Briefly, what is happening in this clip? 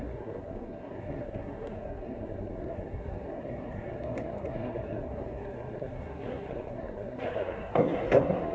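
Steady rolling noise of a mountain bike ridden over a smooth concrete floor.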